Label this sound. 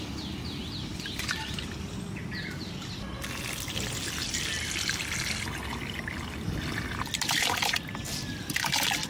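pouring rice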